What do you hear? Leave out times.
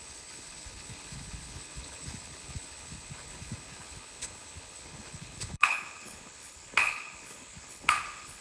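Forest insects chirping in a fast, pulsing drone over a steady high whine, with faint footsteps on a dirt path.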